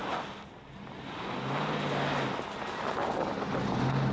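Full-size SUV towing an enclosed trailer drives past on snow-covered ice, its engine note coming up twice as it is pushed into a drift, over a steady rush of tyres churning snow and wind on the microphone.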